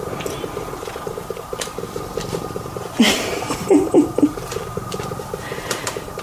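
Domestic cat purring steadily up close. About halfway through comes a sudden loud sound falling in pitch, then three short pitched sounds in quick succession.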